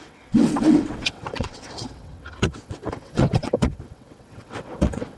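Upholstered cushions and a hinged wooden panel of a motorhome's folding side seat being handled and repositioned: a soft low thud about half a second in, then several sharp clicks and knocks, the loudest about halfway through.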